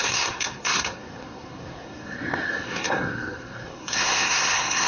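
Stick-welding arc from a 2 mm electrode fed directly by 24 V solar panels: a crackling hiss that sputters and breaks off several times in the first second. It goes quiet, then is struck again about four seconds in and burns as a steady hiss. The welder puts the unstable arc down to the panels giving current but too little voltage.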